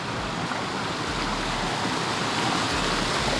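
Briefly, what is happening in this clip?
Shallow river rushing over rock rapids.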